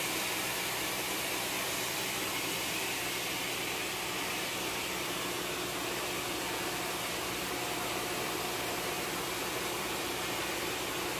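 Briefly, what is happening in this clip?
Horizontal band sawmill running with its blade cutting lengthwise through a long, dry, hard log: a steady rushing noise with a thin high tone over it.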